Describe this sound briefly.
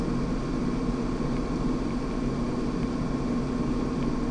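Steady low hum and hiss of electrical and fan background noise, with a few faint ticks from a stylus writing on a tablet.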